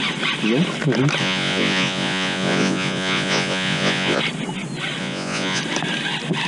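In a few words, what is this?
voice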